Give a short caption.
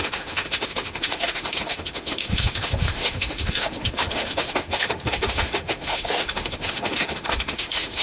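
Close-up eating sounds: chewing on rolled pancake wraps and sipping from a spoon, with scattered light clicks of chopsticks, spoon and dishes.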